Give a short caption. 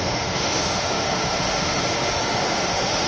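Tissue paper production-line machinery running with a steady mechanical noise.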